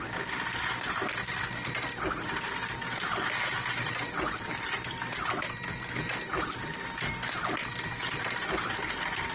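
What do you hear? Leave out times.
AmmoBot MK1 motor drive cycling a progressive reloading press that loads 9mm Luger at almost 1700 rounds an hour: a continuous mechanical clatter of rapid clicks and metallic clinks of brass cases and cartridges.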